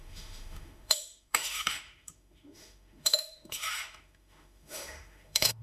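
Metal spoon knocking against a glass jar and a bowl while wet sliced bitter melon salad is spooned into the jar: about four sharp clinks, two of them ringing briefly, between softer scraping and sliding sounds.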